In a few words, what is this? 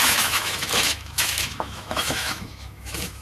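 plastic bag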